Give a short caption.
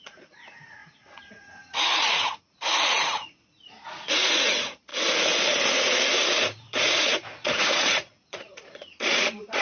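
Cordless 21-volt mini chainsaw cutting into a log in short bursts.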